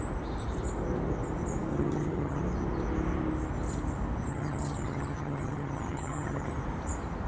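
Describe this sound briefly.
Steady low rumble of distant highway traffic, with small birds chirping and insects calling over it in short high chirps.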